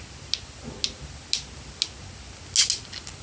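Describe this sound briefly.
Glass nail polish bottles and their caps clicking and tapping as they are handled, about a dozen short sharp clicks.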